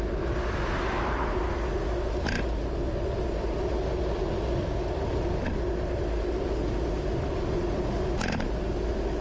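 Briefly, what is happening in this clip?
Wind buffeting the microphone of a camera on a moving bicycle, over steady tyre and road rumble, with scattered sharp clicks.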